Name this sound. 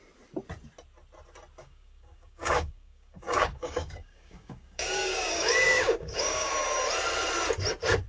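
drill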